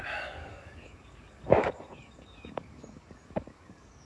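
A long breathy exhale, as of vape vapour blown out, fading over about a second. Then one sharp knock near the middle, a few lighter clicks, and faint bird chirps in the background.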